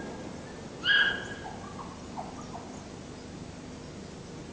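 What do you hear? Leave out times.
A puppy whimpering.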